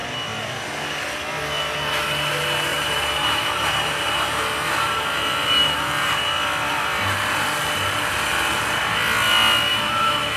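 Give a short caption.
Hand-held electric polisher spinning a purple buffing wheel loaded with green chrome rouge against an aluminum truck wheel, in the secondary cutting stage of polishing. The motor gives a steady high whine over a continuous rushing hiss, swelling a little now and then as the buff is worked over the metal.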